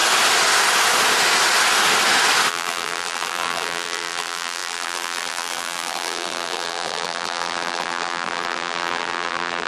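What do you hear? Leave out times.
Freight train of container and tank wagons passing at speed: a steady rushing rumble of wheels on rail.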